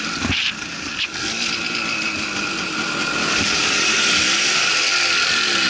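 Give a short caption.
Quad bike engine running while riding over rough gravel, its revs rising and falling again and again.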